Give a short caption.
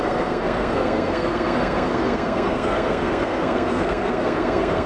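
A train running: a steady, even rumble of rail noise with a faint high whine held over it.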